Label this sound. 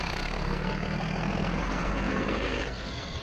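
vehicle engine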